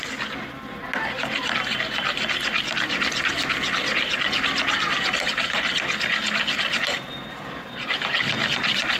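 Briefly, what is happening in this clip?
Red plastic spoon stirring a thickening white phenyl mixture in a small white bowl, rubbing and scraping quickly and continuously against the bowl.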